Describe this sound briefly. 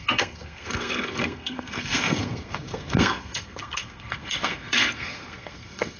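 Irregular clicks, taps and scrapes of screwdriver work on a motorcycle's handlebar switch housing and wiring.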